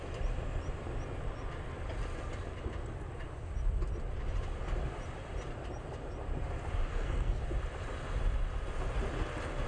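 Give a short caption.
Heavy diesel earthmoving machinery, bulldozers and dump trucks, running and working: a loud, continuous deep engine rumble.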